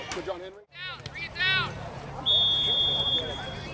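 Referee's whistle blown once, a steady high tone lasting about a second, over the shouting voices of spectators and players.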